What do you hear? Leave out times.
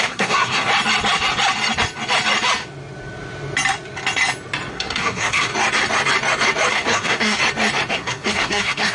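A file scraping metal in quick repeated strokes.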